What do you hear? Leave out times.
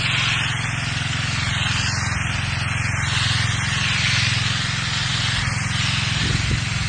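Pressure washer spraying concrete: a steady hiss of the water jet striking the slabs over a steady low hum.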